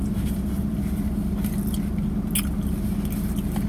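A person chewing and eating a spinach feta wrap with their mouth, with a few short sharp clicks, over a steady low hum in the car cabin.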